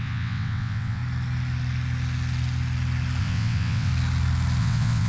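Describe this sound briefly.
A Cessna 172C's Continental O-300 six-cylinder engine and propeller at full takeoff power during the takeoff roll.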